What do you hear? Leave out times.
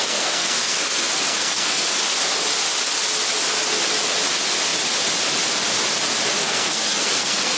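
Sino Star C7 brush car wash machine running: its rotating brushes spin against a car under water spray, making a steady rushing, water-like noise.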